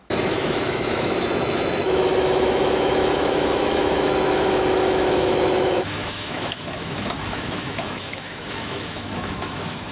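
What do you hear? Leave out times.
Factory machinery in a USB-cable plant.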